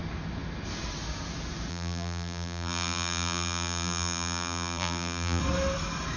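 R68 subway train starting to pull out of the station. A hiss starts about a second in, then about three seconds in it gets louder with a high squeal made of several steady tones as the cars begin to roll.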